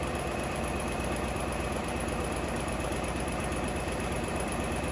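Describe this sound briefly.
Caterpillar D397 V12 diesel engine running steadily.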